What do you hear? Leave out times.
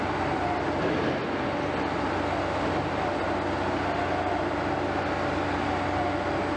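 Heavy construction machinery, crawler crane and piling rigs, running: a loud, continuous engine and hydraulic drone with a steady low hum and no distinct strikes.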